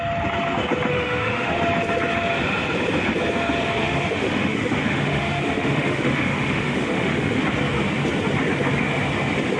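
KRL Commuterline electric multiple unit passing close by, its wheels running steadily on the rails. Faint short steady tones come and go over the train noise during the first six seconds.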